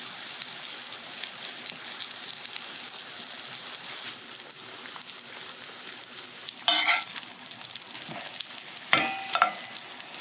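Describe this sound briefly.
Puffball mushroom slices sizzling steadily in butter and avocado oil in a cast-iron skillet, with a metal spatula scraping and knocking against the pan as the pieces are turned.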